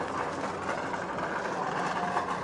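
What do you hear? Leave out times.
An engine idling steadily, with a few scattered light clicks over it.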